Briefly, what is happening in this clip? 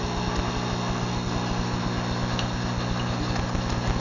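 Saltwater aquarium equipment running: a steady electrical hum from the pumps under a dense crackle of rising air bubbles and moving water.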